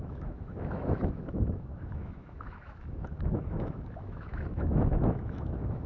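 Water splashing and lapping against a kayak's hull as it is paddled across choppy water, in irregular surges that are loudest about four and a half seconds in. Wind rumbles on the microphone underneath.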